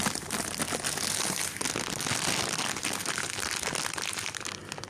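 Plastic bag of coconut-raspberry candies crinkling as it is taken from the bin and turned over in the hand, a dense crackle that is loudest in the middle and eases off near the end.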